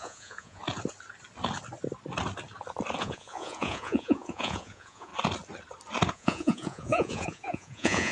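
A foal sniffing and snuffling right at the microphone as it nuzzles it, with irregular soft clicks and rustles throughout and a couple of short squeaky sounds near the end.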